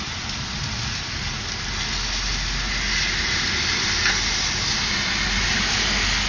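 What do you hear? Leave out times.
Steady heavy rain falling on a street and nearby surfaces.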